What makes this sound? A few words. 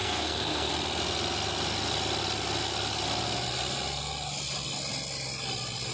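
tractor engine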